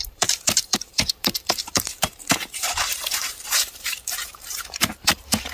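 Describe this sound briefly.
Large fixed-blade survival knife stabbed point-first into lake ice over and over, chipping out a fishing hole.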